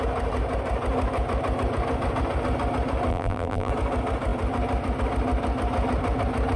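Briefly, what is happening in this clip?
Kubota RT140 walking tractor's single-cylinder diesel engine running steadily with an even, fast thudding beat, under load as it pulls a plough through dry soil.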